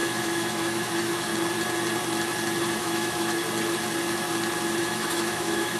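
Stand mixer running at high speed with its wire whisk whipping Italian meringue in a steel bowl: a steady motor hum.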